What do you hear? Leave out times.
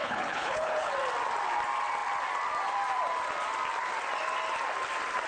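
Audience applauding, with cheering voices rising and falling over the clapping.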